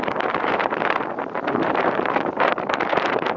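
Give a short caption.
Wind buffeting the microphone in uneven gusts, a rough rushing noise that swells and dips throughout.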